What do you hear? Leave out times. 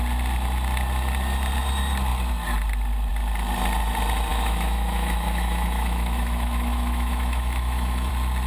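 Chang Jiang 750 air-cooled flat-twin engine pulling at road speed, with a heavy wind rumble. The engine note drops and picks up again a few times, as with gear changes, and rises slowly in between as the bike gathers speed.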